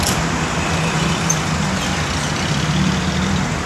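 Road traffic: a motor vehicle's engine running close by as a steady low hum over traffic noise, easing off near the end.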